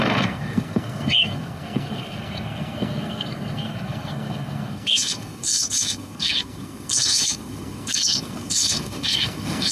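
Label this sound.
sparrow nestling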